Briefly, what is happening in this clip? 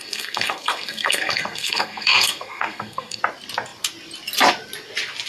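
Metal spoon stirring chicken pieces in a thick yogurt-and-spice marinade in an enamel bowl: irregular scrapes and clinks of the spoon against the bowl.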